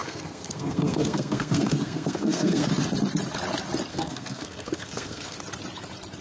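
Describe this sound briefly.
Indistinct voices of people working, over water splashing and trickling in a shallow pond.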